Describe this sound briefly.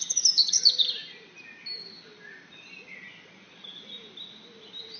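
Songbirds singing: bouts of quick, high chirps and trills, several overlapping, separated by short pauses.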